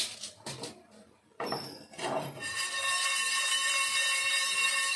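A spatula scrapes and taps whole spices in a dry nonstick pan. About two and a half seconds in, a steady high whistle of several tones starts and runs for about two and a half seconds, louder than anything else.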